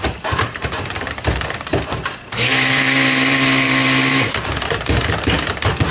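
Stick (immersion) blender in a bucket of cold-process soap batter, running in one short burst of about two seconds: its motor hum starts about two and a half seconds in and cuts off sharply. Before and after the burst there are irregular knocks and clicks as the blender head is moved around the bucket with the motor off.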